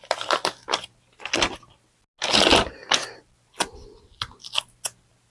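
Clear plastic bag of foam pads crinkling as it is handled and a sheet of pads is pulled out, in a run of short rustles loudest about two and a half seconds in, followed by a few faint ticks as the pads are handled.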